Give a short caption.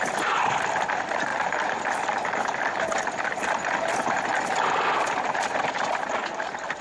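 Horses' hooves clip-clopping on stone paving, a quick run of clicks mixed with the footsteps of a walking crowd.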